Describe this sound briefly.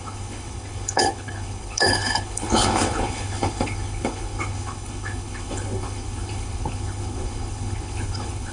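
Small metal spatula spreading and levelling soft marshmallow meringue in a silicone mould, with faint soft scraping.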